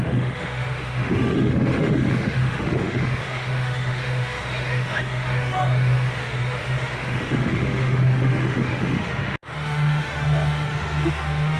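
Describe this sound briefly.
Motorboat engine running steadily as a low hum, with wind and water noise from the boat under way.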